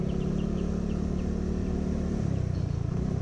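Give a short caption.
Suzuki Skydrive Sport scooter's small single-cylinder four-stroke engine running while being ridden along a rough gravel track. Its note rises and falls several times as the throttle is opened and eased.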